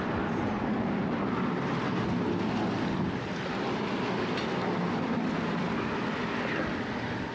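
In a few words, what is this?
wind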